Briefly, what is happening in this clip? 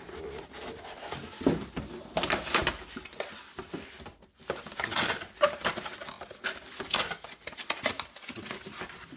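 Packaging being handled while an enclosure is unwrapped: bubble wrap and plastic rustling and crinkling, with scattered sharp clicks and knocks.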